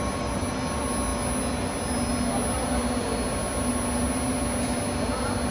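Plastic blown-film extrusion line running: a loud, steady machine drone from its motors and blower, with a few faint steady tones above a low rumble.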